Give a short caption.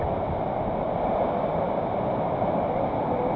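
White water rushing down a rocky river cascade: a loud, steady, unbroken rush.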